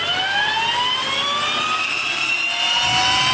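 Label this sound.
gas turbine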